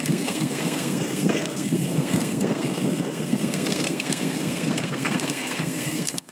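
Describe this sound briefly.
Mountain bike riding over a dirt trail: steady rush of wind and tyre noise with many scattered clicks and rattles from the bike.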